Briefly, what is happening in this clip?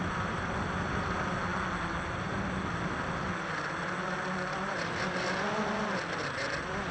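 Motor and propeller noise from a small aircraft flying overhead shots, droning steadily with its pitch wavering up and down as the throttle changes, over a rush of wind.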